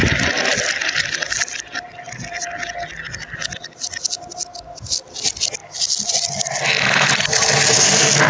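Glass marbles clicking against each other and the plastic track, in scattered single clicks for a few seconds. About six and a half seconds in, a loud, dense clatter lasting about two seconds as a hand rakes through a heap of glass marbles.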